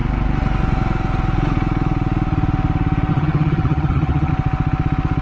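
Triumph Scrambler 400 X's single-cylinder engine running at low revs with an even pulsing beat.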